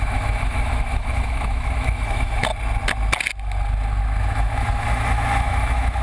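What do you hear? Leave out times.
Cagiva Elefant 900's air-cooled V-twin engine running at low speed under way, heard from a camera mounted low by the front wheel.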